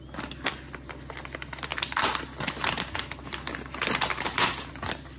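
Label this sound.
plastic bag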